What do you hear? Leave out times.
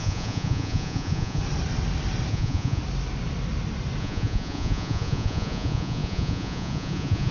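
Diesel locomotive approaching slowly, its engine running with a low rumble.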